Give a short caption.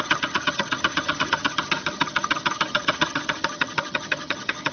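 Kenneth Wells miniature steam traction engine running under steam, its single oscillating cylinder beating out a rapid, steady, even chuff as the flywheel spins.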